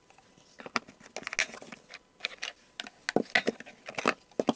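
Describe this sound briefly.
Hands handling snack packaging: a thin plastic bag and a kraft-paper pouch crinkling and tearing in long rustling stretches, with sharp clicks and taps from clear plastic storage boxes and their lids.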